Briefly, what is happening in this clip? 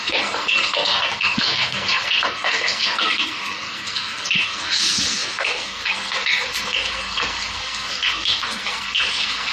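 Battered banana pieces frying in hot oil in a wok: a faint, steady sizzle with many small irregular crackles and pops.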